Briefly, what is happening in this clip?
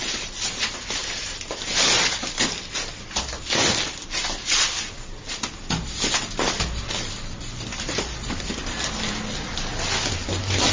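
Wet cement mortar being smeared and rubbed onto a wall by hand, in irregular scraping strokes.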